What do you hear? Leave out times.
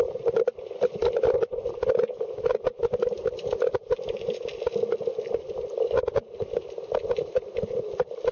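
Stream water heard underwater: a muffled rush with a steady hum and dense crackling.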